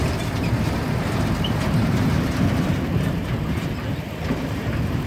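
Open-top safari jeep driving along a dirt track: a steady low rumble of engine and tyres over rough ground.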